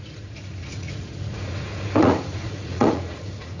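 Cabbage and freshly added soaked moong dal sizzling softly in a nonstick frying pan. Partway through, a wooden spatula strikes and scrapes the pan twice, a little under a second apart, as the mixture is stirred.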